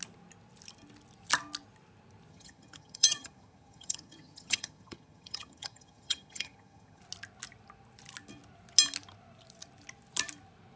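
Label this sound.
slime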